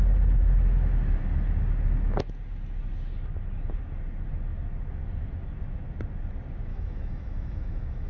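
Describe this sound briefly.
Road and engine noise inside a moving car's cabin, a steady low rumble.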